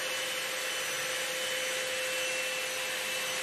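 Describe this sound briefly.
Hilti DD 150-U diamond core drill running steadily, its water-fed diamond core bit grinding into a concrete wall: a continuous motor whine over grinding noise, at an even level throughout.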